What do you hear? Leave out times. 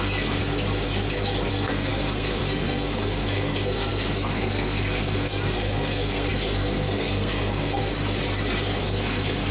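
Steady low hiss of room tone with a faint electrical hum underneath, and a few faint, isolated small clicks.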